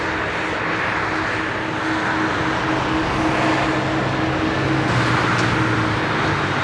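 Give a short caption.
Airbus A310-300's twin General Electric CF6-80C2 turbofan engines running at low taxi thrust: a steady, loud jet rush with a held low tone as the airliner taxis onto the runway.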